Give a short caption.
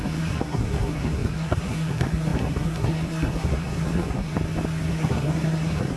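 Small boat's motor running at a steady cruising speed, a constant, even hum that does not change.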